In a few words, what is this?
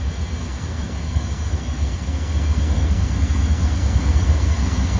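freight train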